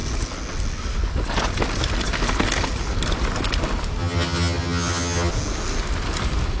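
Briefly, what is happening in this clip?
Wind buffeting the action camera's microphone as a 2020 Norco Range VLT electric mountain bike descends at speed, its knobby tyres rolling over dry, rocky dirt. Frequent small rattles and knocks from the bike over the rough ground.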